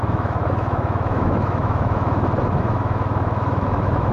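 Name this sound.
motorcycle engine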